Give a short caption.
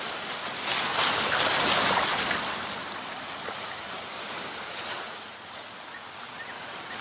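Waves washing onto a shore.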